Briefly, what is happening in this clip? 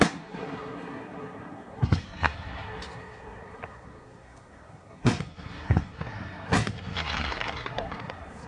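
Aerial fireworks shells bursting in about a dozen sharp, irregularly spaced bangs, with crackling between them.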